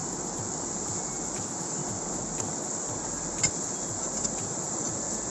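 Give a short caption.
Fast mountain stream rushing over rocks, a steady hiss. Now and then comes a sharp click of a steel bar or chisel striking rock as a crevice is worked for gold-bearing material, about half a dozen times.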